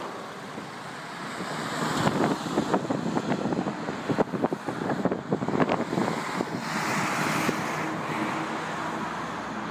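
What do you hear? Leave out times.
Road traffic: a convoy of army trucks, Ural-4320 and KamAZ six-wheel-drive, driving past with their diesel engines running, mixed with cars passing.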